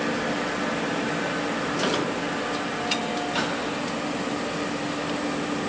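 Steady hum of a Scharmann CNC horizontal floor boring mill running under power, with a constant low tone. A few light clicks and a short, faint whine come a little past halfway.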